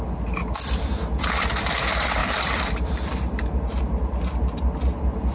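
Crunching and rustling from someone eating tortilla chips, loudest about one and a half to two and a half seconds in, with short crunches after. Under it runs the steady low rumble of a Rolls-Royce cabin.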